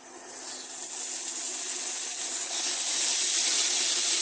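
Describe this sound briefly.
Slices of raw pork belly sizzling as they are laid into a hot frying pan.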